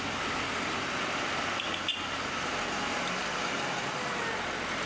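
Modern farm tractor's diesel engine running steadily as the tractor drives past close by. There is a brief click with a short high ring about two seconds in.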